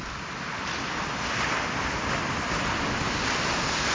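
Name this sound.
surf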